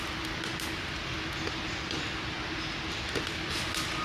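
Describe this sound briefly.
Wood campfire burning in a small metal fire pit, crackling with irregular sharp pops over a steady hiss.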